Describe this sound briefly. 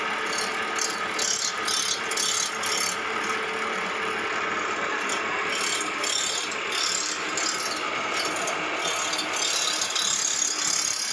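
Reel grinder sharpening a greensmower's cutting reel: the reel spins against the grinding wheel, making a loud, steady grinding of metal on stone whose tone shifts a few times.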